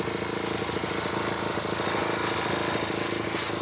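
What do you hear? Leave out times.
Motorcycle engine running steadily at road speed, with wind rush, picked up by a loose camera hanging against the bike's fairing.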